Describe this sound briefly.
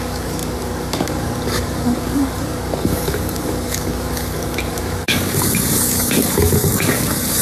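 Pork and onions sizzling in a steel wok while a wooden spatula stirs, scraping and tapping the metal with scattered small clicks.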